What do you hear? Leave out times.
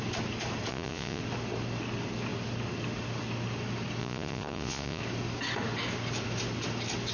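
Chef's knife chopping a vegetable on a plastic cutting board.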